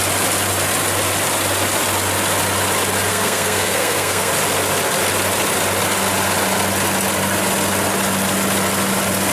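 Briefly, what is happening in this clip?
Tracked rice combine harvester's diesel engine running steadily under load as the machine cuts and threshes rice: a loud, even drone with a low hum.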